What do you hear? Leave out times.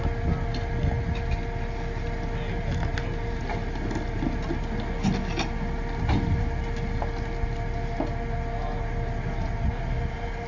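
Burning Volkswagen Scirocco: irregular crackling and sharp pops from the fire, with louder pops a few times. Under it, a steady held tone.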